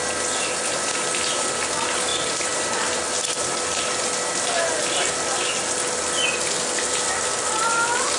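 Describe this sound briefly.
Steady rush of water pouring into a small pond, with a faint steady tone underneath and a few short chirps.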